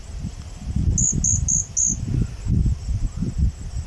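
Four short, high chirps from a small animal in quick, even succession about a second in, over an irregular low rumble.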